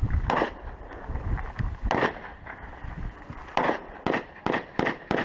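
Gunshots: sharp cracks, a couple spaced well apart and then a quickening run of shots over the last two seconds.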